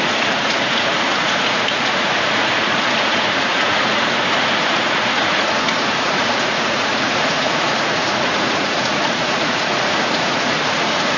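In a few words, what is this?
rain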